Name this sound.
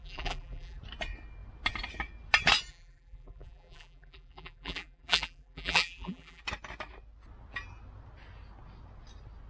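clinking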